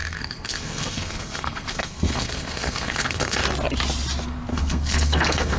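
Paper catalogue pages rustling and crinkling as they are handled and flipped, in many irregular short crackles, over a low steady hum.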